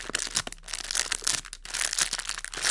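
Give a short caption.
Clear plastic packaging bag crinkling as it is squeezed and turned in the hands, in irregular crackling rustles broken by brief pauses.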